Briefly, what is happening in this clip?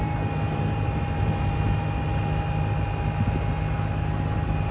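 Truck engine running steadily to power a Hiab 377 loader crane, with a thin, steady whine from the crane's hydraulics over it as the boom moves.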